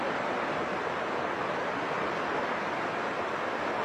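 Muddy river in flash flood: fast-moving floodwater rushing past the bank, a steady, even noise with no breaks.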